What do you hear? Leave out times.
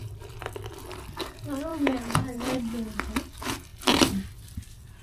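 Wet anthill-soil mud being worked by hand for a cooking stove: irregular wet slaps, pats and scrapes, with brief voices in the background.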